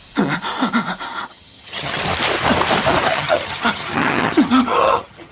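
Dense crackling rustle of an insect swarm pouring off a man's face, with a man's strained grunts through it: a short burst about half a second in, then a longer stretch that cuts off near the end.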